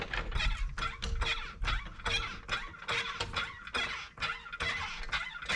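Hydraulic floor jack being pumped by its long handle to raise the front of a quad bike, giving a quick, irregular run of clicks and clacks.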